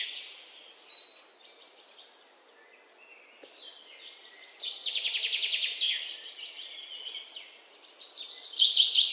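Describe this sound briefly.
Bird calls.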